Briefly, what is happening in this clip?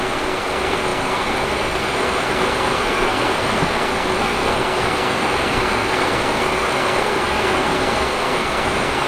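Drainage pumps at a flood-control pumping station running: a loud, steady mechanical drone with a constant hum over a rushing noise.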